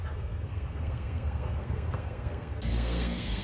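A steady low rumble from unseen machinery or traffic. About two and a half seconds in, a brighter hiss joins it.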